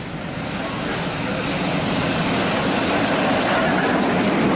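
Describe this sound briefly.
Flying Scotsman, an LNER A3 Pacific steam locomotive, running through at speed.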